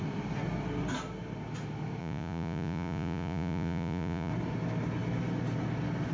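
KiHa 110 diesel railcar's engine running under power as the train pulls away slowly, a steady drone heard from inside the car that grows louder about one and a half seconds in. A single sharp click comes about half a second in.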